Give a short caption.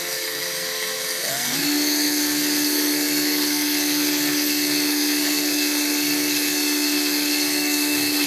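Cordless drill motor spinning a 24-gauge core wire in its chuck, so that a thin wire wraps around the core to form a Clapton coil.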